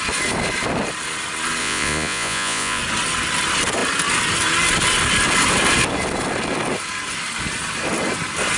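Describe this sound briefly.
Jawa Babetta moped's 50 cc two-stroke single-cylinder engine running as the moped rides over a rough dirt track, with wind rushing over the microphone.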